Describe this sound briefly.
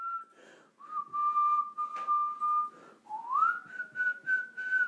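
A person whistling a slow tune: a few long held notes joined by short glides.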